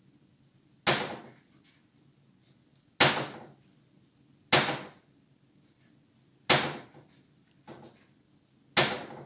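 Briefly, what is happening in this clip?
Kitchen cabinet doors slamming shut.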